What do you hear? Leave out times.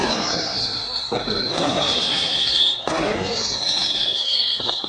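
Many fireworks going off at once: a dense run of bangs and crackles, over which one whistling firework after another sounds, each whistle falling in pitch.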